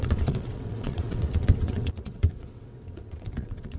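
Typing on a computer keyboard: a quick run of key clicks for about two seconds, then slower, sparser keystrokes.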